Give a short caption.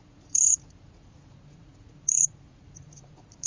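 곰귀뚜라미 (bear cricket) singing at 23 °C.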